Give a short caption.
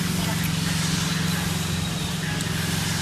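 A small engine or motor running steadily with an even, low hum that holds one pitch.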